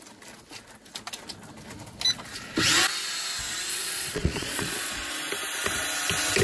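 ATTOP X-Pack 10 mini quadcopter's motors and propellers spinning up suddenly about two and a half seconds in as it lifts off. They then keep up a steady high-pitched whine while it hovers.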